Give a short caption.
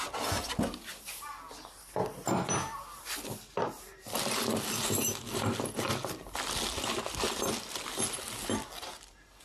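Unpacking noises: polystyrene foam packing rubbed and scraped as parts are taken out, with irregular clinks of loose metal parts.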